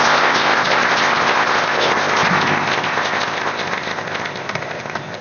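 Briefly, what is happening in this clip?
Crowd applauding.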